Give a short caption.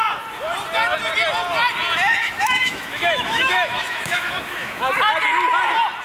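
Footballers' voices shouting calls across the pitch, several at once and overlapping, with a couple of dull thuds of the ball being kicked.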